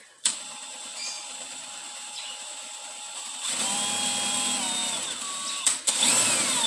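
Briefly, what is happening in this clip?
Cordless drill boring drainage holes through the bottom of a plastic planter.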